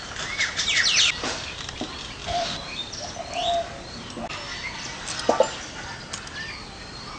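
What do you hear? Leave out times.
Birds chirping and calling, many short rising and falling chirps, with short scraping ticks from a boti blade scaling small puti fish.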